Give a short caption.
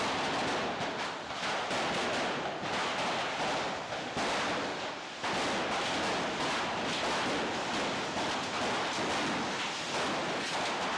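Many cordà ground rockets (carretillas fixed on canes) hissing and whooshing at once as they spew sparks, in a dense continuous din with frequent sharp cracks and bangs.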